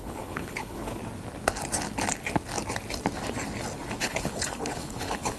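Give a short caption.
Close-miked chewing of dry gamtae seaweed sheets: dense, irregular crisp crackling and crunching in the mouth.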